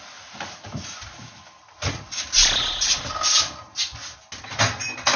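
Bedding rustling and bare footsteps on a wooden floor as someone gets out of bed and walks across the room, a string of soft rustles and knocks starting about one and a half seconds in.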